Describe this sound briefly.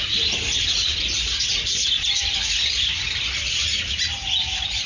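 Many small birds chirping and twittering together in a dense, continuous chorus, with occasional fainter lower calls.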